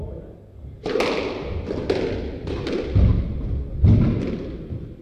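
Squash rally: the ball cracking off rackets and thudding against the court walls, a string of sharp hits about two a second starting under a second in, with two heavier thuds near the end.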